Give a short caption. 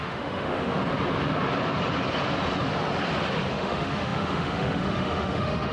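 Boeing 787-8 Dreamliner's twin turbofan engines passing on final approach.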